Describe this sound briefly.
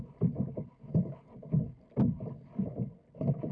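Sit-on-top kayak being paddled through choppy water: paddle blades dipping and water splashing and slapping against the hull in an uneven, continuous rhythm.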